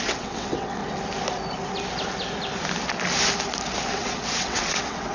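Footsteps and rustling through tall grass and reeds, with a few sharper snaps and brushes, the sharpest near the end. A faint steady hum runs underneath.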